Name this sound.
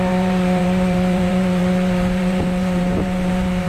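conch shell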